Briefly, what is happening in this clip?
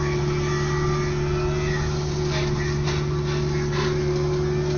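Kubota U55-4 mini excavator's diesel engine running steadily while working a hydraulic brush cutter, with a fainter whine over it that shifts up and down in pitch.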